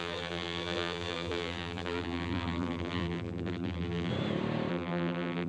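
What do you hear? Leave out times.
Electric angle grinder running while pressed into a steel bar, its whine rising and falling in pitch.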